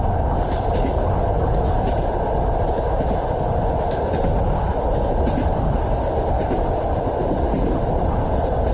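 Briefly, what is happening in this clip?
Passenger train coach running at speed: a steady rumble of the wheels on the rails, with irregular clicks and knocks as the wheels run over rail joints.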